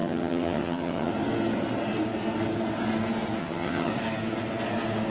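Outboard engines of several SST-45 tunnel-hull race boats racing, a steady drone.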